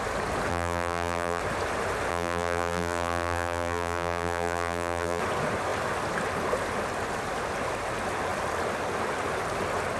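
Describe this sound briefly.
River water rushing steadily over a shallow rocky riffle.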